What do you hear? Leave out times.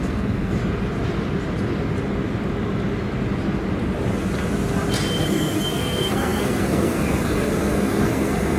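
Steady hum of a standing passenger train's electrical and ventilation equipment.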